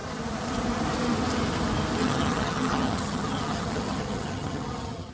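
Many honeybees buzzing together in a dense, steady hum that fades in at the start and cuts off shortly before the end. There is a brief low knock about three and a half seconds in.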